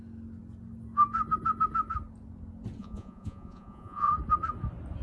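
Quick, evenly pitched chirping whistles, a run of about seven and then, a couple of seconds later, a shorter run of about four, as a person whistles to catch a puppy's attention.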